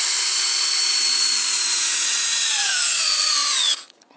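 Cordless drill-driver driving a long wood screw through a wooden step board into a tree trunk. The motor whines steadily, then its pitch drops as the screw seats and the motor slows under the load, and it stops about four seconds in.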